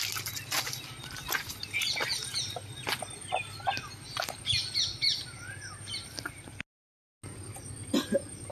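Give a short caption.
Footsteps crunching through dry leaves and twigs, with birds chirping.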